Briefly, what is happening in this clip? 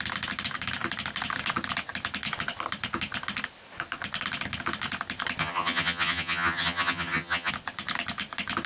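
Continuous fast typing on an AL.BOK custom mechanical keyboard: top-mounted FR4 plate, lubed and filmed retooled Cherry MX Black linear switches, GMK keycaps.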